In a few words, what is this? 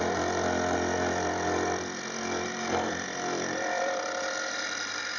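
milling machine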